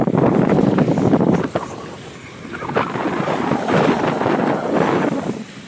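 Wind buffeting the microphone over sea water, in two loud gusts, the first at the start and the second from about halfway in.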